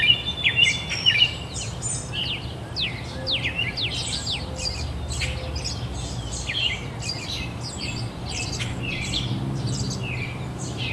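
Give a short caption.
Small birds chirping over and over, many short quick chirps and whistled notes that rise and fall, over a faint low steady hum.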